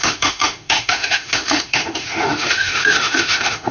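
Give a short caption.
A metal wire whisk beats egg and Greek yogurt in a ceramic bowl, its wires clicking against the dish.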